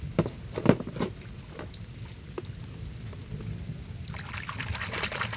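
A hand swishes a mud-covered plastic toy dinosaur through a shallow muddy puddle to wash it, the water splashing and sloshing from about four seconds in. Before that there are only a few faint clicks.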